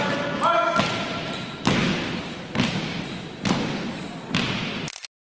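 A drill commander's drawn-out call, held on one pitch, ends about half a second in. Then a platoon of cadets marches in step on a hardwood gym floor, their feet striking together about once a second with an echo in the hall. The sound cuts out completely shortly before the end.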